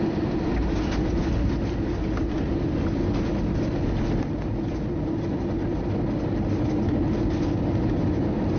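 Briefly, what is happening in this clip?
Cabin noise of an Airbus A320-232 heard from a window seat beside its IAE V2500 engine: a loud steady hum of engines and airflow on final approach.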